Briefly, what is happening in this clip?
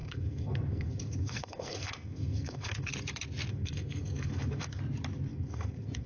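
A hand tool scraping and clicking in a diesel injector bore, cleaning dirt and carbon off the injector seat: short, irregular scrapes and clicks over a steady low hum.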